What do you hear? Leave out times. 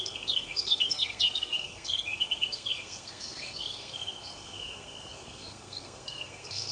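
Small songbirds singing.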